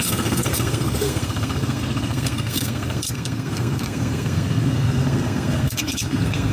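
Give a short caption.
Scattered small metal clicks and clinks of a ring wrench, screwdriver and feeler gauge working a rocker-arm adjusting screw and locknut while the valve clearance is set.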